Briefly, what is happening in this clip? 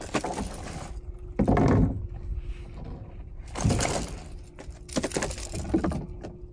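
Handling noises as a small fish is unhooked in a kayak.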